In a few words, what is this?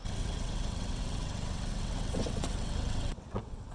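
car engine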